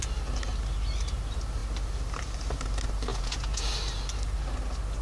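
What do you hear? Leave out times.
Kittens scuffling in a cardboard box lined with a blanket: scattered light clicks and scratches of small claws on cardboard and cloth, over a steady low hum.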